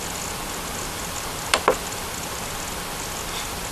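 A computer mouse button clicked twice in quick succession, two sharp short clicks less than a fifth of a second apart, over a faint steady room hiss.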